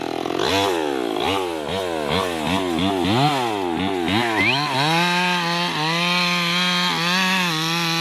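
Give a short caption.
Maestro 6500L two-stroke chainsaw cutting into a thick acacia trunk under load.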